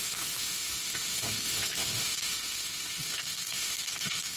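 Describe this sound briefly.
Sliced onion and garlic sizzling in hot oil in a pan. A wooden spatula stirs them, with frequent clicks and scrapes against the pan.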